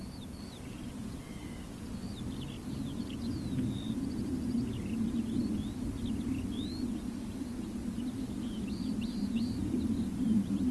SeaM (Studio fuer elektroakustische Musik) klangorte - suedWestPunkt